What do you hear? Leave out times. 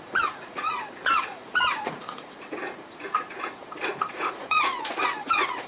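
A series of short, high-pitched animal calls, each falling in pitch, in two bunches, with light ticking between and after them.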